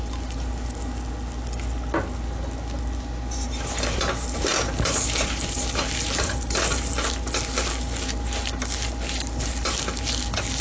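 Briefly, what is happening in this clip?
Silicone spatula stirring and scraping crumbly glutinous rice flour dough in a stainless steel bowl.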